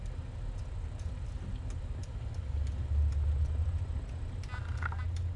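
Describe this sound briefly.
A low steady rumble.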